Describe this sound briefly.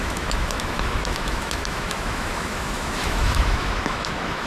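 Steak sizzling over a wood campfire, with the fire crackling: a steady hiss under many sharp pops and snaps.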